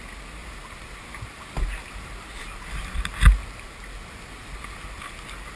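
Kayak knocking against fallen branches and logs while being edged through a tree-choked stream, over a faint wash of moving water. There is a dull thump about one and a half seconds in and a sharper, louder knock about three and a half seconds in.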